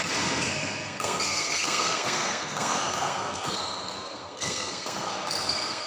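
Badminton rally: rackets strike the shuttlecock about once a second, with players' footsteps on the court and a busy, echoing hall behind.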